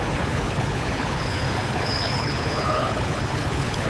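Outdoor forest ambience: a steady low rumble with faint, thin, high whistling calls, two of them each lasting about a second.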